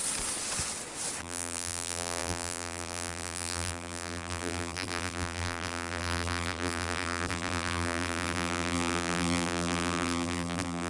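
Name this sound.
vehicle engine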